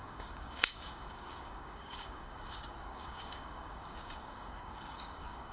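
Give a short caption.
A golf club striking the ball on a full shot.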